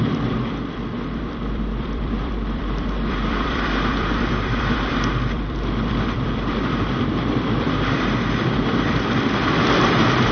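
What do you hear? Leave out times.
Fiat Panda Cross driving on a snowy road: steady engine and tyre noise over a deep rumble, with the engine note shifting a little in pitch.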